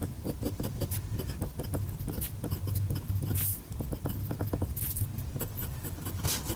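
Glass dip pen nib scratching faintly on paper in short strokes as lines, cross-hatching and letters are written.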